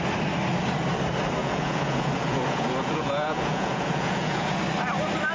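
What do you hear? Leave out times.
Car engine and road noise heard from inside a moving car: a steady low drone under an even rushing noise.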